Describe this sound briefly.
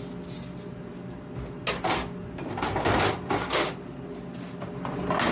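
Handling noises of a new bandsaw blade being unpacked from its long cardboard box.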